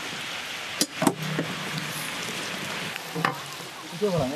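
Cubed pumpkin sizzling in a large flat steel pan over a wood fire, with a steady hiss. A metal ladle stirring it knocks sharply against the pan twice, a little after a second in. Brief voices come in near the end.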